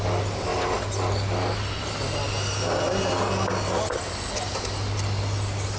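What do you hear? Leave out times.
Electric 1/10 mini RC touring cars (Tamiya M-chassis) racing on an asphalt track: a thin high motor whine over a steady low hum, with about eight short sharp ticks spread through.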